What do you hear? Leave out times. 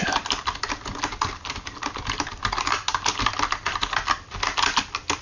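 Typing on a computer keyboard.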